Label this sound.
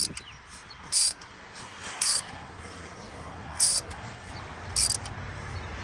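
ratchet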